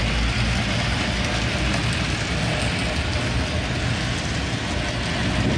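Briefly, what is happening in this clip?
Steady low hum over an even hiss, from a model steam train running along the layout track.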